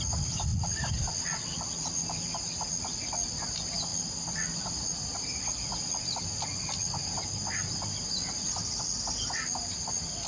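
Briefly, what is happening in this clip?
Pond-side ambience: a steady high insect drone with scattered short bird chirps and a rapid clucking call.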